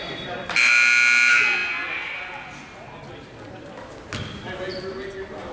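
A basketball game's stoppage signal sounds once, about half a second in: a loud, steady, shrill tone lasting about a second that rings out in the gym. A single knock follows a few seconds later.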